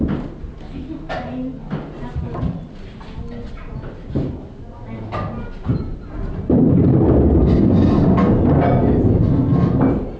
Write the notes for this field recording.
a second recording of the same location, soundmpa nrw - social ambiences and topographic field recordings